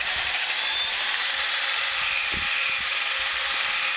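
Cordless drill spinning a wire whisk through thick brownie batter in a stainless steel bowl: a steady whir, with a few low knocks about two and a half seconds in.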